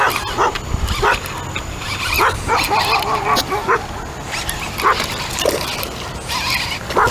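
A dog barking in short single barks at irregular intervals, roughly nine in all.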